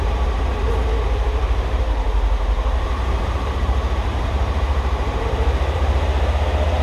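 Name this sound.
UTV engine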